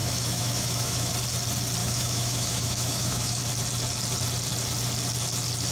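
Steak searing in butter in a cast-iron skillet, a steady sizzle, over the even hum of the stove's vent fan running on high.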